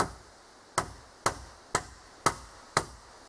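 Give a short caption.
Hammer driving nails into wooden boards.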